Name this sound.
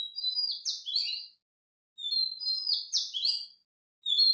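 bird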